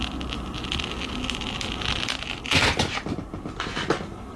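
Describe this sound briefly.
A thin plastic sheet being peeled away from the set edge of a model-water resin pour, with irregular crackling, scratching and tearing sounds as it comes free.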